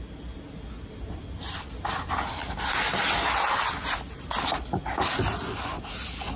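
Paper rustling as a large hardcover picture-book page is turned by hand and then smoothed flat, with small crackles. It starts a couple of seconds in and lasts a few seconds.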